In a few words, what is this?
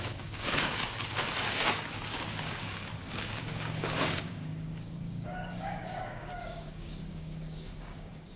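dry grass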